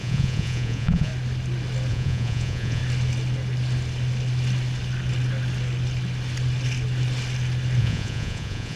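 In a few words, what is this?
motorboat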